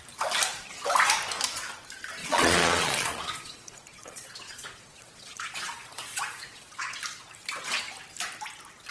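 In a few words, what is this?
water sloshing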